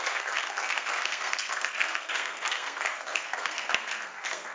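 Audience applauding, a dense patter of many people's hand claps that tapers off near the end.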